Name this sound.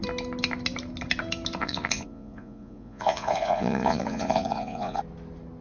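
egg beating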